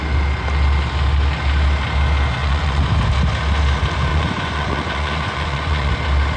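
Diesel railcars idling in a train yard: a steady low engine rumble.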